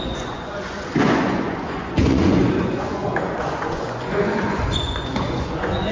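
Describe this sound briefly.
Table tennis rallies: the celluloid-type ball knocking sharply back and forth off rubber bats and the table top in quick, uneven strokes, with a few louder hits.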